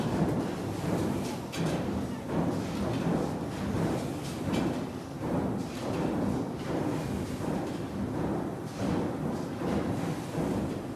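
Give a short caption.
Stamping-press line running on a factory floor.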